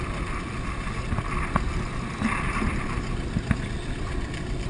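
Wind rumbling on the microphone and small waves lapping against a small boat's hull, with a short rush of splashing hiss about two and a half seconds in and a few faint clicks.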